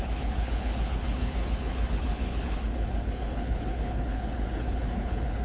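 Chevy Silverado 1500 engine idling cold, heard from inside the cab as a steady low rumble, with a misfire on cylinder number 5. Over it, air rushes from the HVAC blower vents, easing off about halfway through.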